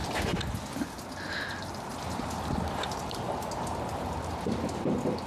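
Engine coolant trickling and dripping from the disconnected thermostat-housing hose into a drain bucket, an irregular patter of drops as the flow thins to a trickle.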